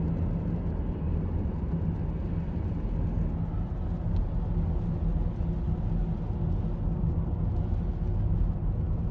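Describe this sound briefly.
Steady low rumble of a car driving along, heard from inside the cabin: tyre and engine noise with a constant low hum.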